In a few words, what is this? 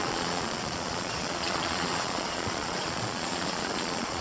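sea waves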